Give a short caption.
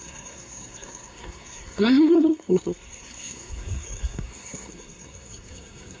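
A steady, high-pitched insect trill pulsing evenly throughout.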